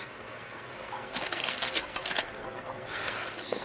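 Stiff parchment rustling as it is handled: a quick run of dry crackles lasting about a second, starting about one and a half seconds in.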